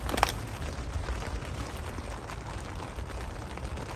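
Hot water poured from a kettle into a drip coffee bag on a metal mug near the end, after a single light clink about half a second in, over a steady hiss of rain.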